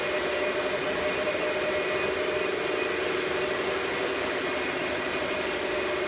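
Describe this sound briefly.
A steady mechanical hum with a few held tones, unchanging in level and pitch.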